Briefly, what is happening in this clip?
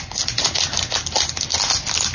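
Foil Pokémon card booster pack crinkling and crackling in the hands as it is picked up and torn open, with a couple of soft thumps from handling on the table.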